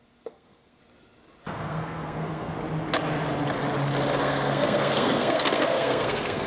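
Skateboard wheels rolling loudly over rough concrete, starting suddenly about a second in after two faint clicks, with one sharp clack of the board near four seconds.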